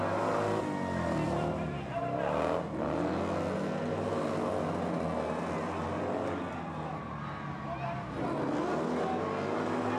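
Engines of speedway sidecar racing outfits running hard around a dirt oval, their pitch falling and rising again as the riders shut off and get back on the throttle.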